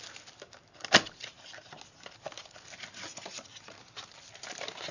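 Cardboard blaster box of trading cards being torn open, with one sharp rip about a second in, then the cellophane-wrapped packs inside crinkling as they are handled and pulled out.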